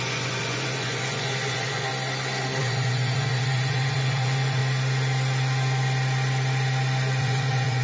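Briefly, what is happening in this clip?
CNC machine spindle cutting a clear sheet under water coolant.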